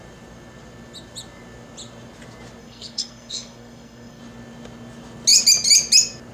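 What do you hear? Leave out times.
Pet lovebirds giving short, high-pitched chirps in scattered bursts.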